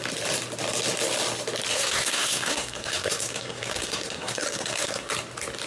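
Small plastic bag of Ruffles All Dressed potato chips crinkling as it is handled and opened, an irregular crackle that is loudest about one and a half to two and a half seconds in.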